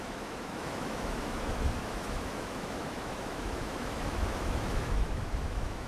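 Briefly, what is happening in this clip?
Strong wind rushing through the leaves and branches of trees.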